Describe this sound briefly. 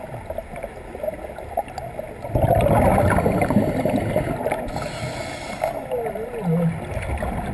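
Scuba diver breathing through a regulator, heard underwater.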